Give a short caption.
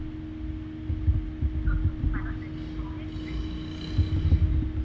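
Muffled, broken-up speech heard over an online video call, with a steady hum and a low rumble underneath.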